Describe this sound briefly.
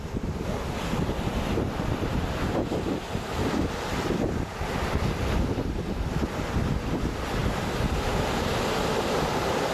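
Wind buffeting the microphone over the wash of surf breaking on the shore, rising and falling in gusts.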